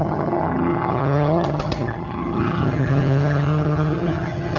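Car engine revving hard. Its pitch climbs for about a second and a half, breaks with a few sharp cracks, drops, then climbs again.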